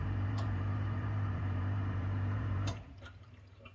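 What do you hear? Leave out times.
Miele G7310 SC dishwasher's pump humming steadily.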